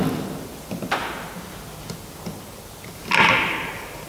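Adjustable wrenches clinking on a bolt and nut in the metal lid of a paint pressure pot as the nut is tightened: a few light knocks, then one loud ringing clank near the end.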